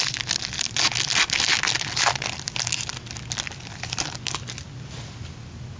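A hockey trading-card pack's wrapper being torn open and crinkled, a run of sharp crackles that dies away about four and a half seconds in.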